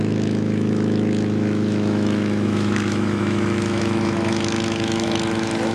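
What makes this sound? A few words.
propeller aircraft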